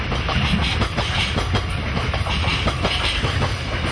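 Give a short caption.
A DE10 diesel locomotive and a long rake of loaded container flat wagons passing close by.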